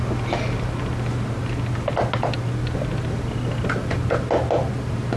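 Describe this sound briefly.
Light clicking and tapping in short clusters as a cat steps and paws on a dresser top beside a plastic hamster cage.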